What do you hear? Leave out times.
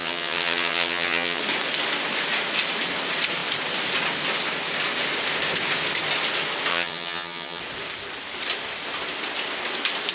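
Heavy thunderstorm downpour, a dense patter of sharp drop impacts on hard surfaces.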